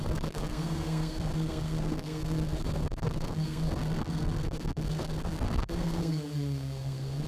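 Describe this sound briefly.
A homemade tricopter's three Emax XA2212 980 kV brushless motors and propellers running loud and steady, heard from its onboard camera, with a thin high whine above the drone.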